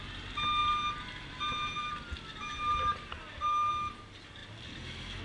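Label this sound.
reversing alarm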